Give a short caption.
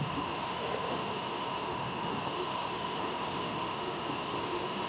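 Running water hissing steadily, with a toothbrush scrubbing faintly under it.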